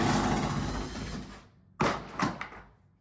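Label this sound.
power drill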